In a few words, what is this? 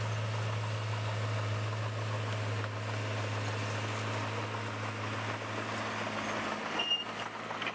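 bulldozer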